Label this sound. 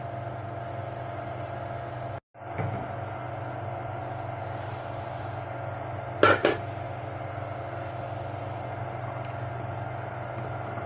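ladle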